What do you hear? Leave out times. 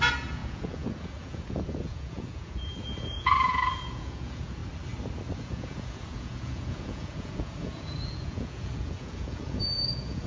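Vehicles driving past one after another with their engines running, and a series of short car-horn toots.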